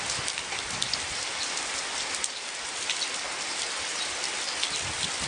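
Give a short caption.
Steady rain falling on leaves, with close drops ticking through the even hiss.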